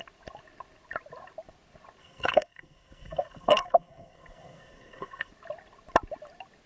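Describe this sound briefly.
Water gurgling and sloshing against a GoPro's waterproof housing, with sharp clicks and knocks at irregular intervals.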